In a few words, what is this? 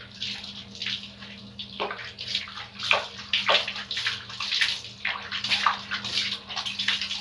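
water splashing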